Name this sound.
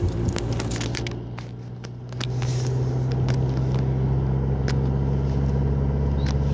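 engine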